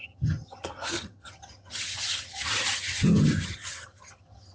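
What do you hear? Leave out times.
A man chewing a bite of burger, with small wet mouth clicks and a couple of short low hums.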